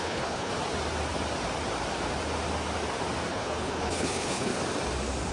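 Mountain river rushing over rocks in a gorge: a steady, even rush of water.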